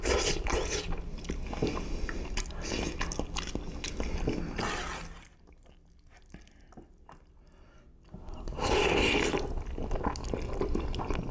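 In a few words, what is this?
slurping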